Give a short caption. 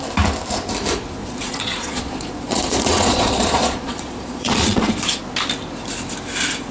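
Utility knife blade slicing through sandpaper around the edge of a round plywood disc: faint scratchy cutting strokes.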